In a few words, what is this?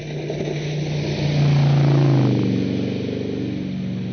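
jet boat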